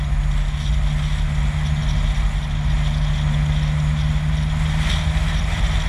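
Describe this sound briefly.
A car driving at road speed: a steady engine hum over continuous tyre and road noise.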